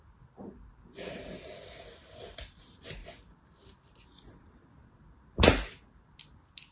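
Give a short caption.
Utility knife slicing through packed kinetic sand with a soft grainy hiss and a few light clicks.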